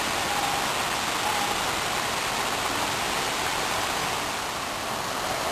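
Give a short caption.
Havasu Falls, a tall waterfall, pouring into its plunge pool: a steady, even rush of water.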